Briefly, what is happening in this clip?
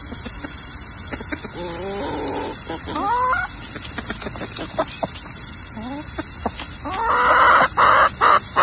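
A chicken clucking.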